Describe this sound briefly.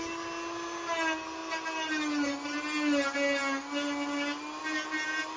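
A small high-speed power tool whining.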